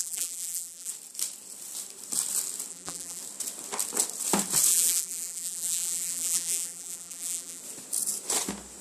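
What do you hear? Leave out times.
Plastic shrink-wrap film crinkling and tearing as it is peeled off a cardboard box, in irregular bursts with several sharp snaps.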